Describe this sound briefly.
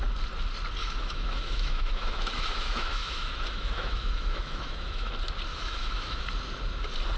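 Wind buffeting an action camera's microphone over the wash of sea water and small waves around a paddleboard.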